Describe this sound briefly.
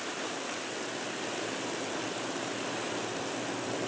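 Avro Lancaster bomber's Packard-built Merlin V-12 engines running steadily on the ground, several propellers turning, a steady loud rushing drone.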